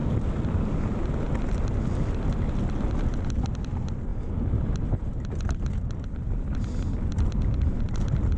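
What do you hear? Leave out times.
Wind rushing over the microphone on a fast mountain bike descent, with the crunch and rattle of the tyres and bike over a loose, stony dirt track.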